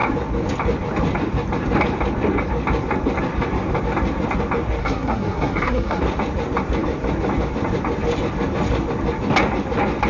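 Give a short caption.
A 2 ft narrow gauge heritage train running along the line: a steady rumble of wheels on rail, broken by irregular clicks and knocks as the wheels pass over rail joints.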